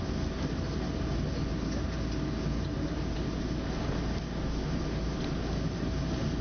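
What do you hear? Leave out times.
Cabin noise of a Boeing 777-200ER taxiing after landing: a steady, loud rumble with a thin steady whine through it and occasional clicks.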